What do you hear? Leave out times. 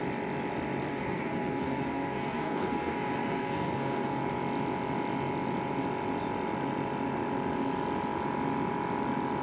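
A steady machine hum with a constant whining tone above it and a few faint clicks.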